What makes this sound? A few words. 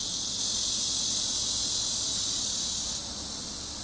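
cicada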